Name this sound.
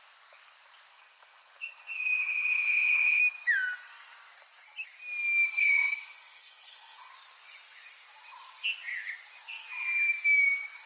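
bird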